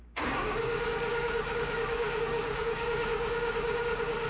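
Satoh S-550G tractor's four-cylinder gas engine cranking over on the starter without catching, a loud steady starter whine that starts about half a second in. It is getting fuel but, the owner suspects, no spark, so it never fires.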